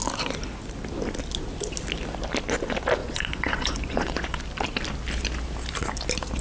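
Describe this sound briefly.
Close-miked chewing and mouth sounds of someone eating jajangmyeon, noodles in black bean sauce, heard as a steady run of short, irregular clicks and smacks.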